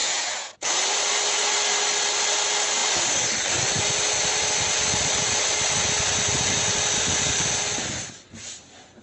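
Electric drill boring a small stop hole at the tip of a crack in a thin ABS motorcycle side cover, so the crack stops spreading. The motor winds down and cuts out just under half a second in, starts again at once, runs steadily for about seven seconds and stops, followed by a few faint handling clicks.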